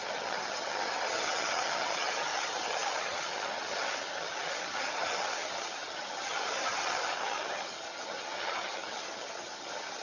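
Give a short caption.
Donmet 132A micro gas welding torch flame hissing steadily while welding a steel pipe.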